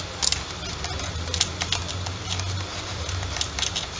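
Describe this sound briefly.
Wooden knitting needles tapping and sliding against each other and the yarn as stitches are knitted: faint, scattered clicks over a low hum.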